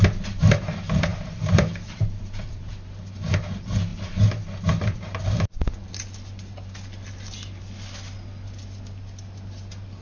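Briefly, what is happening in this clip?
Ham being grated on a stainless-steel box grater into a plastic bowl: repeated rasping scrapes, one per stroke.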